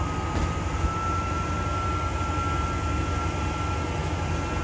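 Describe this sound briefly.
Double-decker bus driving along, heard from inside on the upper deck.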